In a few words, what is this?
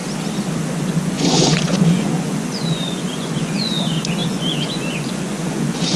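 popper fly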